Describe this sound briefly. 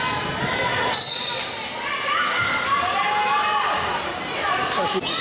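A basketball is dribbled on a hardwood gym floor while sneakers squeak in short bursts, all echoing in a large gym, with voices calling out.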